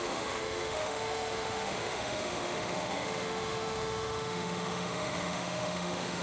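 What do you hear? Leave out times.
O.S. 52 FS four-stroke model engine, converted to spark-plug ignition and running on E20 fuel with palm cooking oil, running steadily at high speed as it powers a Raptor 39 model helicopter in a hover. Its pitch holds nearly constant throughout.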